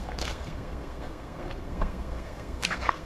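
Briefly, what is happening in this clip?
Close-miked eating mouth sounds: chewing soft, creamy cake with wet lip smacks, heard as an irregular string of short, sharp smacks.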